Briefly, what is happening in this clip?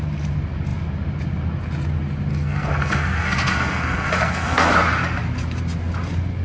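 Truck engine running steadily as a low drone.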